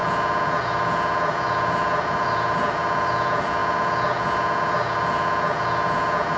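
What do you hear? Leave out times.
GE MRI scanner's gradient coils buzzing through a coronal T1 fast spin-echo (FSE-XL) sequence: a loud, steady tone with a regular pulsing beat repeating throughout.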